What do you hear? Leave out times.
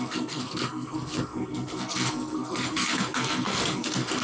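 Bubble wrap and plastic packaging crinkling and rustling in irregular crackles as a parcel is cut open with scissors and the wrap is pulled away.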